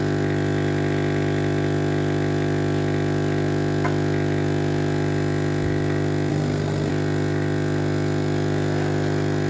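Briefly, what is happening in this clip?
Steady low hum of the aquarium's air pump driving the bubbler, with a few faint ticks.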